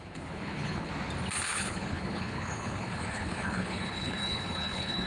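Street traffic rumbling steadily, with a short loud hiss like a vehicle's air brake about a second in and a thin high whine near the end.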